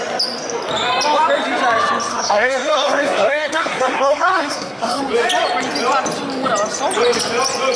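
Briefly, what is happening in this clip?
Live high school basketball game in a gymnasium: the ball dribbling on the hardwood floor, a few short sneaker squeaks, and players and spectators shouting and talking indistinctly, echoing in the large hall.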